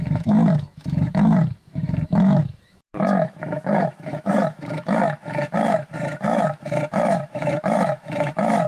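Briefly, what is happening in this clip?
Leopards giving their sawing roar.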